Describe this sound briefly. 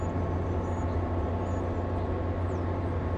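MBTA Green Line light-rail train running across an elevated viaduct: a steady low rumble.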